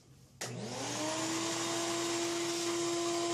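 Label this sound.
shop vac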